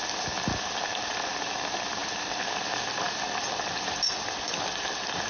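Sweet potato fries deep-frying in hot oil: a steady bubbling sizzle, with two sharp pops a little past four seconds in. This is the first of two fryings, before the fries are crunchy.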